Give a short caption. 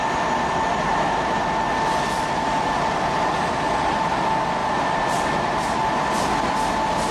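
ČD class 460 'Tornádo' electric multiple unit standing at the platform, its onboard machinery giving a loud, steady whine over a constant running noise.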